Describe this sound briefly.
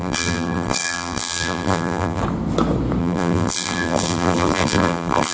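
Steel swords and bucklers clashing in a sparring exchange: sharp metallic clanks with a brief ring.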